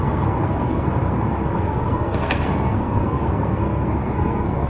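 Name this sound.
paper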